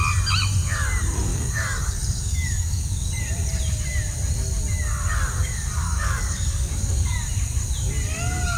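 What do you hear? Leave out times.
A mix of wild birds calling throughout, many short chirps and whistled notes with some crow-like calls among them, over a steady high insect drone and a low steady rumble.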